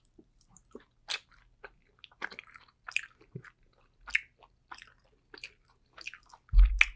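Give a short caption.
Close-miked chewing and wet mouth clicks of someone eating soft dumplings, quiet and irregular.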